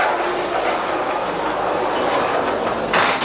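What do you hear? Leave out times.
3/4-inch-scale electric model trams running on their track: a steady rumble of wheels and gearing on the rails.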